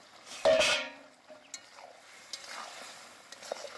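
A metal spatula stirs and scrapes chicken in spice paste in a hot iron karai, with sizzling as the meat is sautéed down (kosha). About a second in there is a loud clank with a short ring and a burst of hiss, followed by steadier sizzling and intermittent scrapes.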